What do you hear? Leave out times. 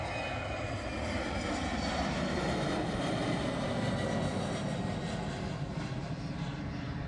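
easyJet Airbus A320-family twin-jet airliner at takeoff thrust as it lifts off: a continuous jet roar with a whine that slides down in pitch.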